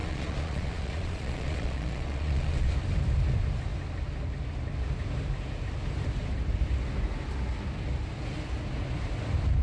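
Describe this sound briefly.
Heavy rain beating on a moving car in a storm, heard from inside the cabin, mixed with wind buffeting and tyre spray on the wet road: a steady rushing noise over a deep rumble.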